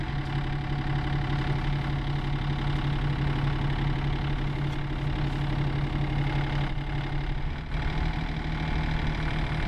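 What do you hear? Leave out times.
O&K RH 1.17 mini excavator's diesel engine running steadily, with a steady high whine over it. Its low note shifts a few times while the machine is worked.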